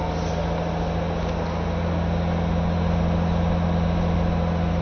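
A steady, unchanging low hum, like a motor or machine running, with a couple of faint clicks about half a second in.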